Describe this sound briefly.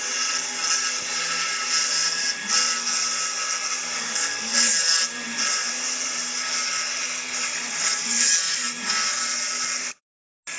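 Desktop CNC router spindle running and milling into a wooden plaque: a steady whine with a hiss of wood cutting that swells and dips slightly as the bit moves.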